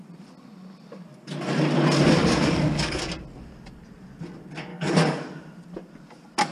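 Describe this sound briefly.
Handling noise while scrap is pulled off curbside stoves.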